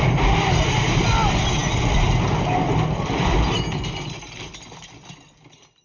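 A car crashing and tumbling through dry brush, with crunching and breaking glass. The noise is loud for about four seconds, then fades away to near silence.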